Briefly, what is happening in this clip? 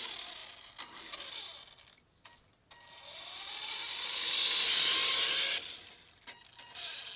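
RC drift car driven in short throttle bursts: its motor whines and its tyres scrub on the asphalt in quick stabs.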